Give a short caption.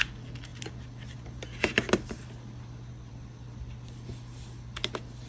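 Small plastic clicks and taps from handling a Viofo A119 dashcam's case and pressing on it, coming in short clusters of two or three, over a steady low hum.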